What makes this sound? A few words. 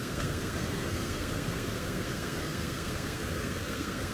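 stream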